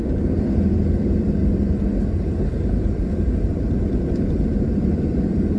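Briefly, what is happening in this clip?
Car engine and road noise heard from inside the moving car: a steady low rumble, with an engine hum that shifts a little in pitch now and then.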